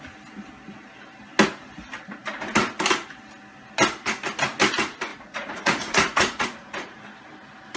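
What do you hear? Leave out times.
Office laser printer running, a faint steady hum broken by irregular clusters of sharp clicks and taps as a sheet feeds out, while a cat paws at the paper.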